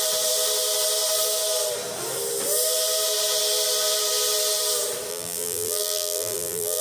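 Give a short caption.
Chime steam whistle on the Walter E. Disney, a Baldwin 4-6-0 steam locomotive, sounding three long blasts, each sliding up in pitch as it opens.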